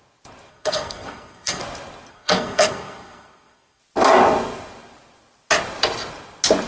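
Sharp clicks and knocks on a grill grate as chicken wings are set down one by one: about eight, unevenly spaced, each ringing briefly, the loudest about four seconds in.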